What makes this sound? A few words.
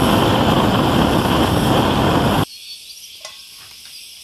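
gas torch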